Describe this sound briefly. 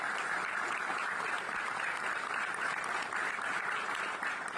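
Audience applauding, a dense, steady clapping that holds at an even level throughout.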